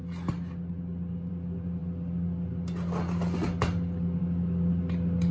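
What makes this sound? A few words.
TIG welder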